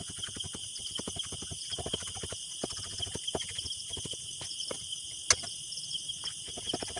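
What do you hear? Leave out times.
Kitchen knife slicing bitter gourd (ampalaya) on a thick round wooden chopping block.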